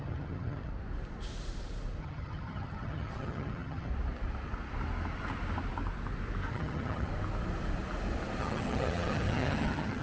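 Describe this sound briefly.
Downtown street traffic: a steady low rumble of vehicle engines and tyres.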